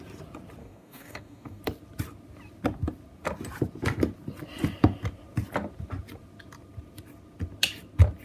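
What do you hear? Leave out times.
White slime being stretched, squeezed and kneaded by hand, giving irregular sticky clicks and small pops.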